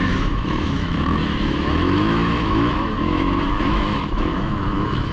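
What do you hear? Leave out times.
Yamaha dirt bike engine running hard under the rider, its revs rising and falling constantly with the throttle, with a couple of brief drops in the revs.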